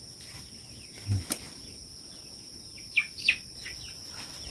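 A steady high insect trill of crickets or similar insects, with a single sharp click about one and a half seconds in and two short falling bird chirps about three seconds in.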